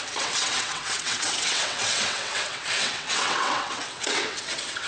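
Cardboard and paper packaging handled and pulled apart by hand: irregular rubbing, scraping rustles with a few sharp ticks.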